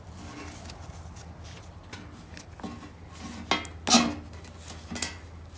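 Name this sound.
hand tools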